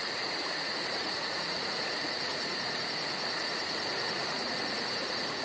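Insects chirping in a fast, even pulse over a steady hiss and a steady high buzz, a nature-ambience bed that begins to fade out near the end.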